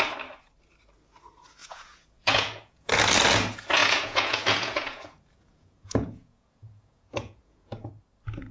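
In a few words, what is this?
playing cards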